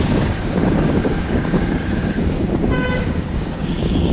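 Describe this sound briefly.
Street traffic heard from a moving vehicle: a steady rumble of engine, road and wind.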